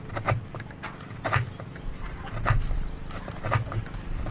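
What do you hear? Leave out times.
Steel chisel cutting a mortise in a timber block.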